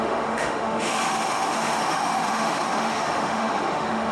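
Kintetsu limited express electric train standing at the platform before departure, its equipment giving a steady low hum. About half a second in there is a click, then a hiss of compressed air starts about a second in and fades over the next few seconds.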